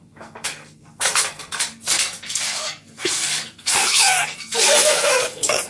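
A boy gulping water from a bottle held upturned at his mouth, the water gurgling and splashing in a run of noisy bursts that grow louder about three and a half seconds in.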